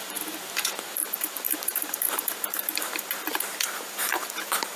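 Small metal hardware and circuit boards being handled: irregular light clicks and taps of nuts, washers and steel angle brackets against the connector boards and cells. The clicks start about half a second in and stop abruptly just before the end.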